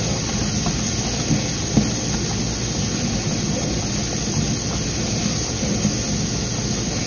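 A hot pan of grits steaming with a steady hiss while a wooden spoon stirs in the cheese, with a few soft knocks of the spoon against the pan.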